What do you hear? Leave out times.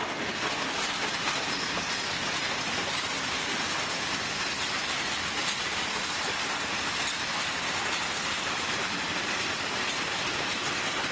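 A long freight train of open coal wagons rolling past steadily, its wheels clattering over the rail joints.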